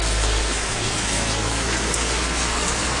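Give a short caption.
Heavy rain falling steadily, a dense hiss thick with the patter of individual drops striking a roof.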